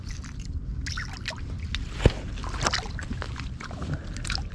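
Water sloshing and splashing in a small ice-fishing hole as a hooked fish is worked up through it, over a steady low rumble. Scattered clicks throughout, the loudest a sharp knock about two seconds in.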